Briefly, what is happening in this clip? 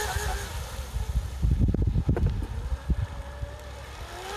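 Surge Crusher RC speedboat's stock 2000kv brushless motor whining at speed, rising in pitch as the boat accelerates across the water.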